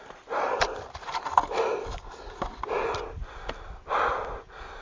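A dirt bike rider breathing hard and panting from the exertion of struggling up a rocky hillclimb, one heavy breath about every second, with scattered knocks and clicks.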